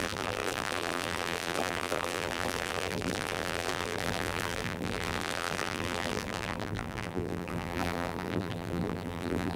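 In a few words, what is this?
wind and water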